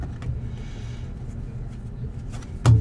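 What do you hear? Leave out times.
Trading cards being handled and set down on a tabletop.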